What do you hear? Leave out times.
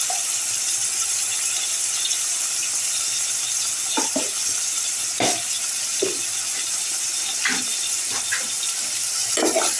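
Cauliflower and spinach purée sizzling steadily in hot oil in a steel pan, with an occasional tap of a steel spatula.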